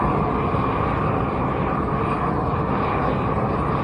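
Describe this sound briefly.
Propane weed-burner torch.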